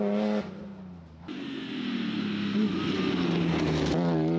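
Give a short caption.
BMW Z3 M rally car's straight-six engine at full throttle, its pitch falling and rising through braking, gear changes and acceleration.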